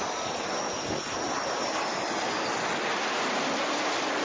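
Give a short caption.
Twin jet engines of an F/A-18 fighter on approach and landing on an aircraft carrier's flight deck.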